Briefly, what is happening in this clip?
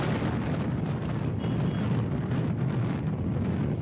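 Wind rushing over the microphone of a camera riding on a moving vehicle, over the vehicle's running and road noise. It is loud and steady.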